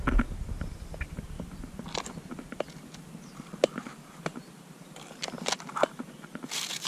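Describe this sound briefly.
Handling noise from an angler working with bait and fishing tackle.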